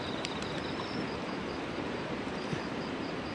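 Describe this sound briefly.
Steady rush of mountain-stream rapids.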